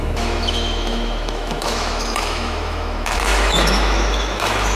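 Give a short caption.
Badminton rally in a hall.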